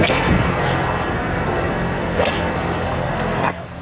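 Golf club striking a ball off the tee: a sharp crack about a third of a second in, and a second sharp crack about two and a half seconds in. Underneath is steady background noise with a low hum, which drops away abruptly near the end.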